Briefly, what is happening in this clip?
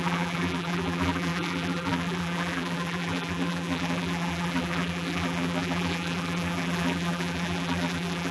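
Sonalika DI-50 RX diesel tractor engine running steadily under load as it drags a mud-caked implement through flooded field mud, its pitch dipping slightly now and then.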